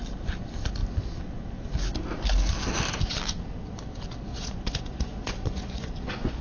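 Trading cards being handled: light clicks and slides of card stock as cards are flicked and set on stacks, with a brief rustle about two and a half seconds in and a soft knock near the end.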